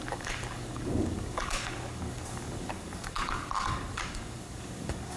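Small plastic clicks and taps from a clear plastic SMD component storage box being handled, its compartment lids worked open, with a quick cluster of clicks about three seconds in.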